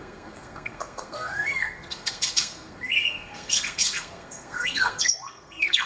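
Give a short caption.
Superb lyrebird singing a rapid, varied medley of mimicked calls: chirps, clicks and warbling glides.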